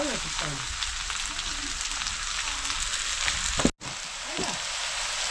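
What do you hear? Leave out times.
Noodles and dried buffalo meat frying in hot oil.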